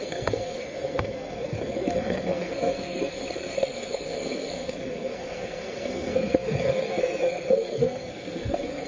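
Scuba regulator exhaust bubbles gurgling underwater, picked up through an underwater camera, with a few faint clicks.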